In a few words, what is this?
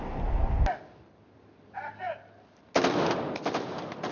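gunfire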